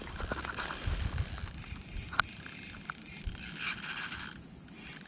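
Spinning reel clicking and whirring as a hooked trout is played on light tackle, with a few handling knocks.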